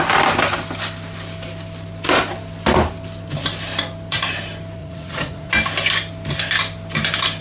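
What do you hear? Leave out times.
Cling film pulled off its roll, torn, and crinkled and pressed over a stainless steel mixing bowl.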